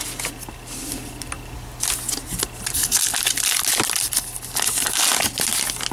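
Wrapper of an Upper Deck Goodwin Champions trading card pack crinkling and tearing as it is pulled open by hand. The crackles and rips start about one and a half seconds in and keep going until near the end.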